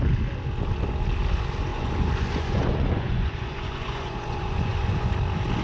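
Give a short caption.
Small outboard motor running steadily under load while towing a kayak on a line, with water rushing and splashing along the towed kayak's hull and wind buffeting the microphone.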